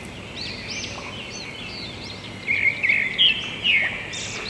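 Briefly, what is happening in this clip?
A bird singing.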